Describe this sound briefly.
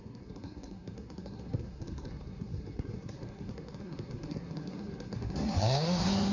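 Husqvarna 266XP two-stroke chainsaw with a 272 top end revved up.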